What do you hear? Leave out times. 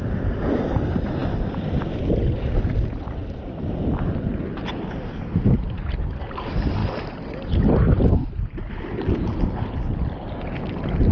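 Seawater sloshing and splashing around a bodyboard right at the water surface, with wind buffeting the microphone.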